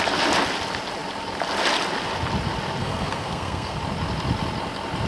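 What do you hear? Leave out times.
Hot spring pool bubbling.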